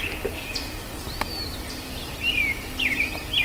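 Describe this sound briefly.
Wild songbirds chirping and singing: many short, high notes.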